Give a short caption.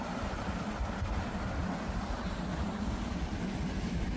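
Small mountain stream running over rocks and a little cascade: a steady rushing of water, with a low rumble underneath.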